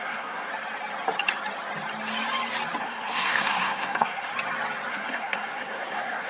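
Two short whirring bursts, about two and three seconds in, of a ratchet or small power tool spinning a bolt out, with scattered clicks and knocks of tools against metal.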